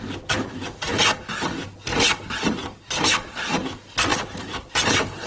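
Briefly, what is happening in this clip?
Hand plane (No. 4 smoothing plane) shaving the edge of a pine board, working with the grain, in a run of strokes.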